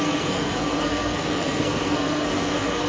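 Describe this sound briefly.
Steady, loud drone of running rooftop machinery, typical of HVAC units, with a strong low hum.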